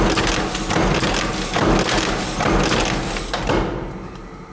werkhalle - kettenherstellung - ältere maschine 02
aufnahme mit direktmikrophonie stereo
soundmap nrw - social ambiences - sound in public spaces - in & outdoor nearfield recordings
frohnstr, fa. pötz und sand